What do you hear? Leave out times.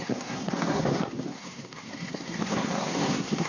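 Wind buffeting the microphone of a moving skier, mixed with skis hissing and scraping over packed snow.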